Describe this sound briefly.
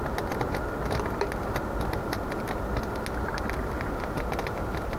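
Campfire crackling.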